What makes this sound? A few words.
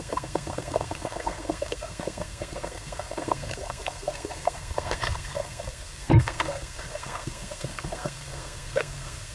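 liquid pouring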